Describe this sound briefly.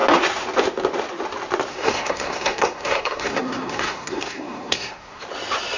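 A cardboard box being handled while a pen is jabbed and scraped through the tape sealing its lid: irregular scratches, clicks and sharp taps on cardboard, with rustling in between.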